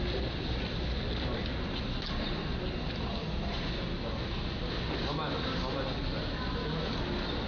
National Chi Nan University, 埔里鎮 - In the school's Square
In the school's Square